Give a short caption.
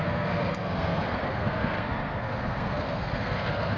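2004 Mack Granite's Mack AMI 12.0-litre inline-six turbo diesel running steadily.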